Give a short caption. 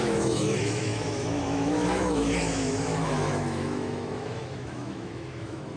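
Dirt-track race cars' V8 engines running around the oval. The sound swells and fades several times as cars pass close by the fence, with the engine pitch rising and falling on each pass.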